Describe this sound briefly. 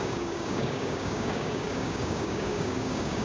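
New York City Subway train entering an underground station and rolling past the platform: a steady rolling noise of wheels on rails that echoes in the station.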